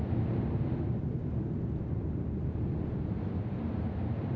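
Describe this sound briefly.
Airbus A340's four jet engines at takeoff thrust: a steady, loud rush of engine noise and airflow as the airliner rotates and lifts off.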